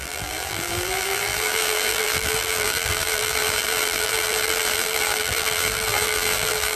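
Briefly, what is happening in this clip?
Electric cultivator run through a frequency inverter.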